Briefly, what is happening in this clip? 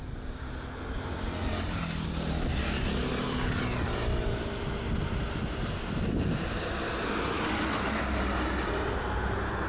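Road traffic passing close by on a highway: several vehicles, cars and motorcycles among them, go by one after another. Each one's engine and tyre noise swells and fades as it passes.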